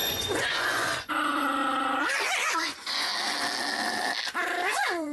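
Pomeranian puppy vocalising in a run of drawn-out whines and grumbling growls, starting with a loud burst, several calls sweeping sharply up and back down in pitch.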